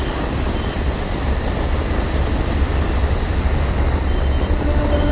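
Motorcycle riding along: a steady rush of engine and wind noise with rapid, even insect chirping high above, about four pulses a second. A low steady hum comes in near the end.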